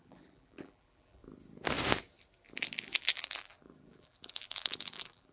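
A cat purring softly, broken by a loud brushing rustle about one and a half seconds in and then two spells of crinkling and rustling.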